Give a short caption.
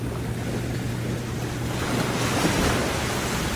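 Ocean surf: waves washing in and drawing back.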